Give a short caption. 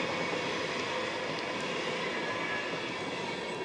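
Empty open-top coal cars of a freight train rolling past on the rails: a steady rumble of wheels and car bodies that eases off slightly as the last car goes by.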